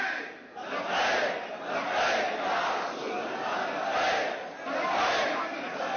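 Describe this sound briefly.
A large crowd of men chanting loudly together in rhythm.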